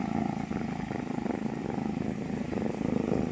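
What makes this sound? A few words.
cat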